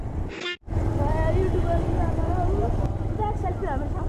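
Motorcycle riding at low speed: a steady low engine-and-wind rumble, with people's voices in the background. A short high-pitched tone sounds about half a second in, then the sound drops out for an instant just before the one-second mark.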